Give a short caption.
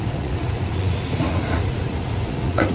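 Steady low hum from the gas-stove kitchen under a simmering pot of soup.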